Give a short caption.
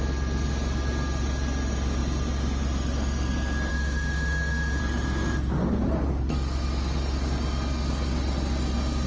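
Carpet extraction cleaning wand drawn over carpet.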